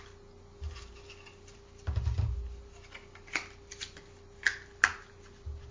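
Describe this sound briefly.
Small clear plastic boxes and putty mold halves being handled: a scattered series of light plastic clicks and taps.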